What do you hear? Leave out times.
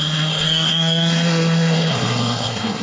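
1989 Arctic Cat Jag 340 snowmobile's two-stroke twin engine running just after a cold start, its pitch rising and falling with the throttle as the sled is ridden away and fades. After a break it comes back louder as the sled passes close by.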